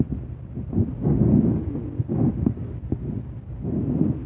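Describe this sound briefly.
Kitchen things handled close to the microphone: irregular knocks and bumps.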